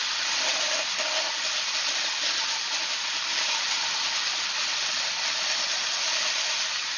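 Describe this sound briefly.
Band saw running through wood with a steady hiss as it cuts a curve.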